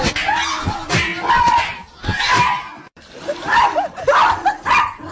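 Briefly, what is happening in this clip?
A cat and dogs fighting: a rapid run of short, high-pitched animal cries and snarls, one after another.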